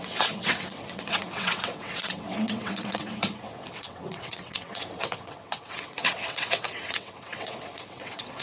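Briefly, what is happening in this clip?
Irregular small clicks, taps and rustles of things being handled, coming in quick scattered clusters with short pauses between them.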